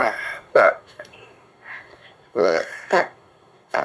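A woman's wordless vocal sounds in short bursts. The loudest comes right at the start, its pitch sliding down. Shorter ones follow just under a second in, twice about three seconds in, and once at the end.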